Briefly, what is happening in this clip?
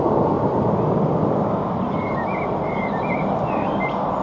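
Steady low rumble of an approaching train hauled by a British Rail Class 92 electric locomotive, still some way off.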